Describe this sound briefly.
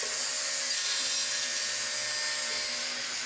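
Radial arm saw running as it cuts a sheet of sign panel, a steady whine over a hiss of cutting.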